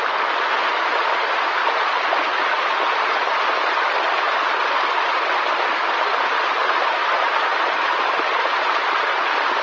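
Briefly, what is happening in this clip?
Small woodland stream running over rocks in a low cascade: a steady, even rush of water.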